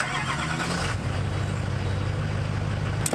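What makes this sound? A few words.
diesel engine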